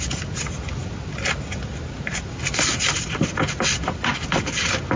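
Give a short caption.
A sheet of A4 paper being folded by hand into a paper airplane: faint, irregular rustling and crinkling, with short sharper swipes as fingers press and run along the creases against a wooden tabletop.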